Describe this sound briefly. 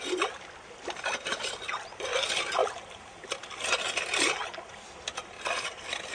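Water splashing and sloshing in irregular bursts as a person wades through a shallow creek in waders and sweeps a long-handled pole through the water.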